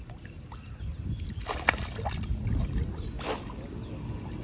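Water sloshing around a person wading waist-deep in a pond, with a few sharper splashes about two seconds in and again about three and a half seconds in.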